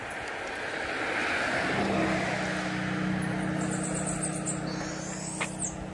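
A car passing by: its road noise swells over the first couple of seconds and fades away, with a steady low hum from about two seconds in. Insects chirp faintly.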